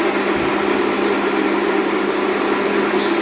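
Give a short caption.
Electric pressure washer (jet pump) running steadily: a constant motor hum under the hiss of the water spray used to wash an AC indoor unit's coil.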